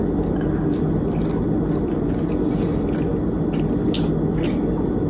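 Wet mouth sounds of people sucking and licking hard lollipops, with a few sharp little clicks and smacks, over a steady low room hum.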